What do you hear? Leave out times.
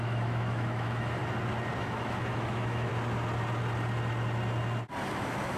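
Large diesel parade vehicles driving past.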